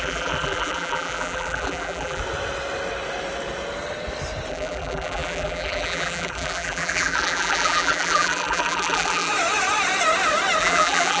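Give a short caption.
Electric motor and gear whine of radio-controlled scale crawler trucks climbing a grassy slope.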